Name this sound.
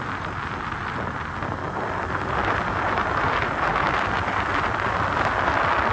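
wind noise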